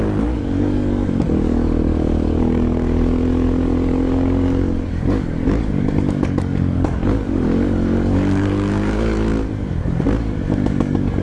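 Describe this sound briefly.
Honda XR250 Tornado's single-cylinder four-stroke engine through a Belparts Classic exhaust, deep in tone, revving up in pitch through the gears and dropping back several times under riding. Scattered sharp pops come from the exhaust as the throttle eases off.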